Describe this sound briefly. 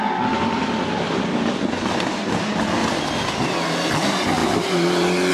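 Rally cars' engines revving hard as the cars pass on a tarmac stage, with spectators' voices in the background.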